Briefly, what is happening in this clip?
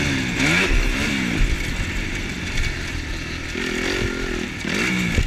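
Kawasaki KX250F four-stroke single-cylinder dirt bike engine being ridden hard around a motocross track, revving up and down repeatedly through the gears and corners, with a few sudden brief drops where the throttle is shut off.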